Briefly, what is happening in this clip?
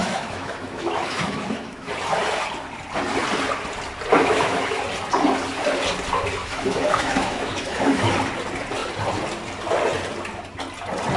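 Footsteps wading through shallow water in rubber waders: irregular splashing and sloshing with each step.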